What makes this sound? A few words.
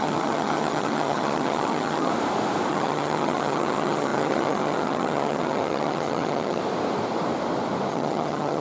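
river rapids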